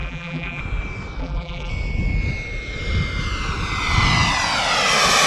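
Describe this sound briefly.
Small gas turbine jet engine (Xicoy X-45) of an RC model jet whining in flight.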